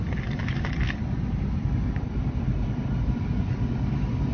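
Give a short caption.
Steady low outdoor rumble.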